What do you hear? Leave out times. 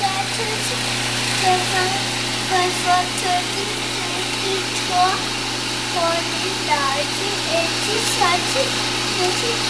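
Countertop food processor motor running steadily with an even hum, grinding peanuts into peanut butter.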